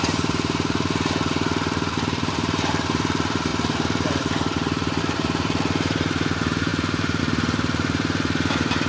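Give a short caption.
Coconut shell peeling machine running, its spinning toothed cutter grinding the shell off a coconut held against it: a steady, loud grinding over the machine's drive hum.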